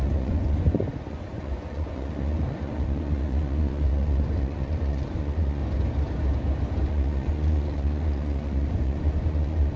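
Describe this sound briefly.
A Class 66 diesel locomotive's EMD two-stroke V12 idling steadily.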